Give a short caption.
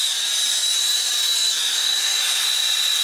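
Hose-fed gas torch burning with a steady hiss and a high whistle, its flame heating an aluminium joint for brazing.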